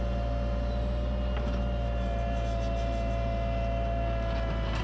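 Cat 303.5 mini excavator running steadily under load, with a steady hydraulic whine as the bucket digs a trench in gravel and soil. A few sharp clicks or scrapes come near the end.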